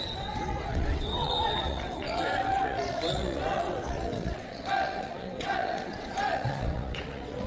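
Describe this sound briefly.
Indoor volleyball being played in a large, echoing sports hall: players shouting short calls, the ball being struck and thudding, and short high squeaks, typical of shoes on the court floor, scattered throughout.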